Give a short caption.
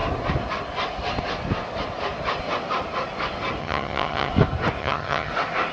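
LNER A4 Pacific steam locomotive Union of South Africa passing under power.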